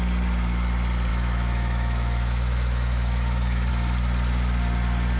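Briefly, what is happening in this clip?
Cub Cadet 1512 garden tractor's engine running steadily and loudly close by while the tractor drags a chained spruce log.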